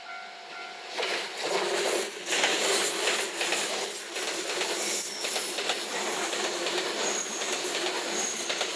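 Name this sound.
train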